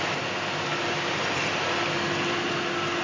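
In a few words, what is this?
tractor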